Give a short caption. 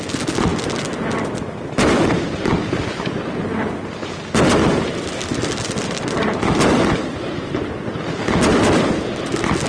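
Heron 456 Category II consumer firework cake batteries firing a continuous barrage of shots and aerial bursts.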